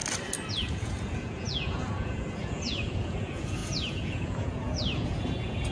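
A bird repeating a short, falling whistled note about once a second, over a faint steady low background hiss.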